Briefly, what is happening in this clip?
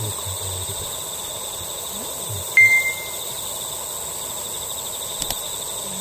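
Evening outdoor nature ambience: a steady high insect drone over faint background noise, broken by a few short bird calls.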